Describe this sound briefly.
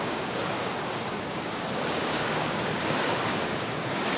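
Wind blowing in a steady rush that swells and eases a little.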